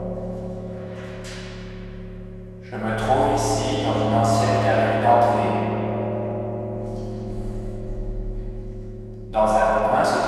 Differdange, Luxembourg - Cistern
It's often interesting to speak in the tubes or the cisterns. Resonance are huge, even more if it's empty. In the abandoned mines, near everything is derelicted, so it's a great playing field. Nothing to say is not a good thing in fact ; you have to say something, even if it's whatever. In first I speak stupid things on a hole on the cistern summit. After, I say other stupids words in a long tube going threw the cistern. I was not sure it was really connected and it was 2 meters high. I had to climb and to do a traction force with arms to speak... It would be really interesting to speak some intelligent things in a place like that.